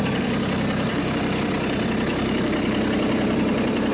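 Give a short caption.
2016 Kubota B26 tractor's three-cylinder diesel engine idling steadily.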